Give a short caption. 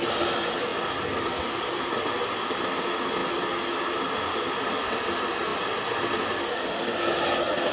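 A hand-held hot-air blower runs steadily, its motor whirring over the rush of air, as it heats a smartphone's glass back panel.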